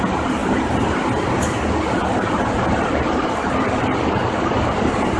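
Laminar-airflow compounding hood's blower running, a steady loud rush of air.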